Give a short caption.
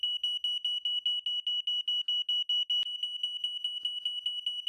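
Smoke alarm sounding: a shrill, high-pitched tone beeping in rapid pulses without a pause.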